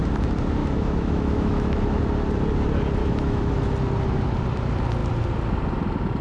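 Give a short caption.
Motorcycle engine running as the bike is ridden.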